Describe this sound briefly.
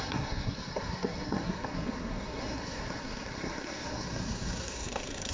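Downhill mountain bike rattling and clattering over cobblestones and rough paving at speed, with wind rumbling on the camera's microphone.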